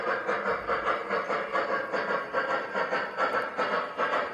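Large-scale model of the Union Pacific Big Boy steam locomotive No. 4014 running and chuffing in a steady rhythm, about three chuffs a second, with a hiss of steam.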